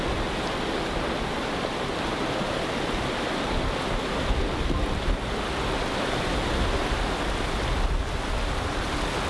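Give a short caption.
Wind blowing hard across the microphone.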